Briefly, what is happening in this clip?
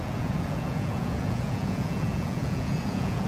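Steady low rumble of factory-hall background noise, even throughout with no distinct knocks or voices.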